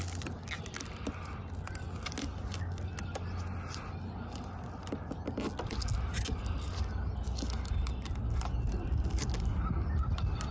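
Black Plasti Dip film being peeled by hand off a car badge: faint scattered crackles and small ticks, over a low rumble that grows louder about halfway through.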